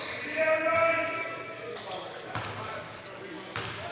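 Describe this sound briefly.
Basketballs bouncing on a hardwood gym floor with repeated sharp knocks, mixed with players' shouts and calls, echoing in a large gym.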